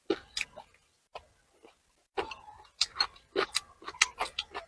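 Close-up wet chewing and lip-smacking of a person eating spicy sauced chicken feet: clusters of sticky clicks and smacks, with a pause of about a second and a half in the middle.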